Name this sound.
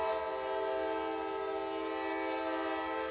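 train horn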